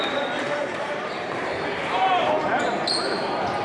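Basketball dribbled on a hardwood gym floor during live play, over steady chatter from a crowd in a large echoing gym. A few short high squeaks come about two to three seconds in, typical of sneakers on the court.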